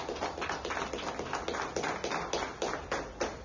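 A small group of people clapping their hands in time, about four claps a second.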